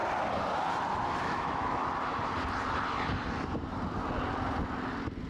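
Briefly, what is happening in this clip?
Road and wind noise of a car driving at highway speed, heard from the moving car.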